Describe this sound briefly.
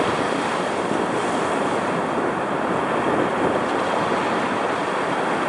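Rough storm surf driven by a strong cold front: roaring waves breaking and washing up the sand right at the water's edge, a continuous rush that swells and eases as each wave comes in, with wind.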